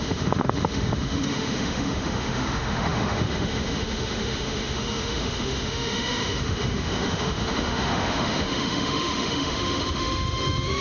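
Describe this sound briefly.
CYC X1 Pro Gen 3 mid-drive electric motor whining under load as the ebike climbs a steep hill.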